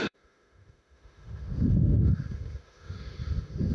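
Gusts of wind buffeting a phone's microphone: two low, rumbling swells in the second half, after about a second of dead silence near the start.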